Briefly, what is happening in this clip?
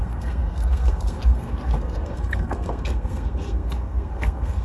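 German shepherd puppy eating raw eggs in their shells and raw chicken.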